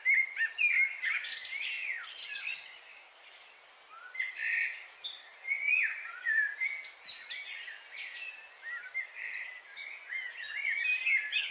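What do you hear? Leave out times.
Small birds chirping and trilling in repeated bouts over a faint steady hiss.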